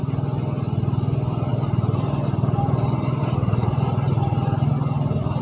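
A small engine running steadily at an even pace.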